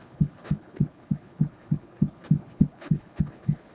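Fingertips tapping on the collarbone point in EFT tapping: faint, dull thumps in an even rhythm of about four a second.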